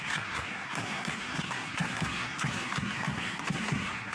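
Hall audience applauding, with sharp claps over a steady patter and low thuds in an even beat about three times a second.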